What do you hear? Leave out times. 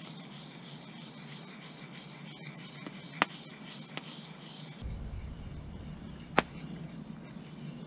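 Insects chirring steadily in a high, finely pulsed drone.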